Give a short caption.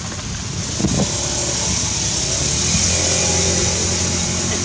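An engine running steadily over a rushing background noise.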